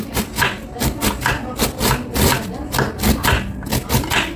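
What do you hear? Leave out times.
Kitchen knife shredding a cabbage on a wooden cutting board.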